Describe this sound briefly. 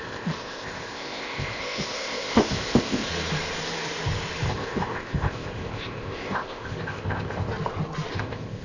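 Sliced onions sizzling as they caramelize in a stainless steel pot, stirred and scraped with a wooden spatula that knocks sharply against the pot's side again and again.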